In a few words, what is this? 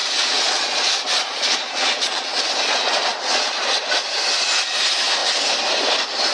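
freight train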